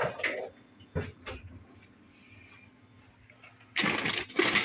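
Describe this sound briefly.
Handling noise: a few short bursts of rustling and scraping as a cardboard box and a can are moved about on a kitchen countertop.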